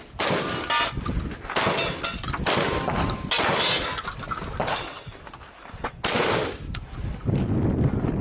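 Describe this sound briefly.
Many shotgun shots fired in quick strings.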